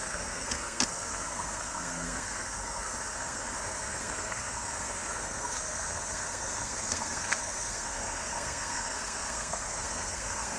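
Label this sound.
ambience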